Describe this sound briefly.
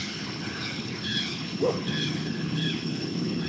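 Forest ambience.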